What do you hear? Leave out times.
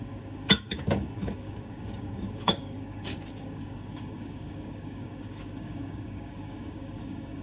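Ceramic bowls clinking and knocking as sliced vegetables are tipped from a small bowl into a larger one.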